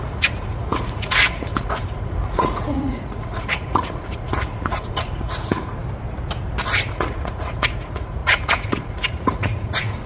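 Tennis rally on a hard court: several sharp pops of rackets hitting the ball, the loudest about two and a half seconds in, with sneakers scuffing and footsteps on the court surface between the shots.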